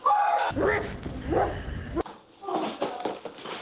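A woman screaming in short, pitch-bending cries, with a low rumble under the loudest part.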